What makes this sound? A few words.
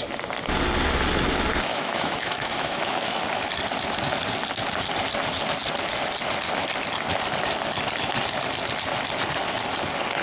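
simmering sauce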